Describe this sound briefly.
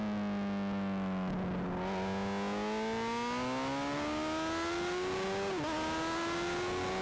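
Honda CBR Fireblade's inline-four engine heard onboard at racing speed, its note climbing through the revs and dropping with each gear change before climbing again.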